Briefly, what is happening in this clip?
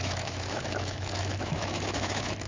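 Thin plastic bag crinkling as casters (fly-pupa bait) are shaken out of it into a bucket.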